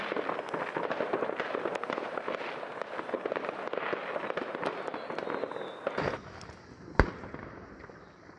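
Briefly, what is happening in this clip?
New Year's fireworks and firecrackers going off across a town: a dense, unbroken crackling and popping of many shots at once.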